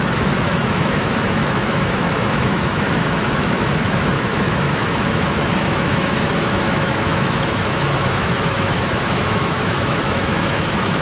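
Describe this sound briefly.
Wood pellet production line machinery running steadily: a continuous loud mechanical rush with a faint steady hum, as the pellet mill line turns out pellets onto the conveyor.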